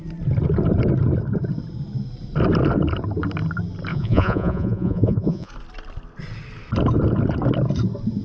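Exhaled air bubbling out of a scuba regulator, recorded underwater. It comes in long gurgling surges of two to three seconds with short pauses between breaths.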